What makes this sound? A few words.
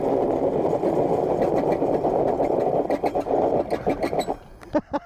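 mini bike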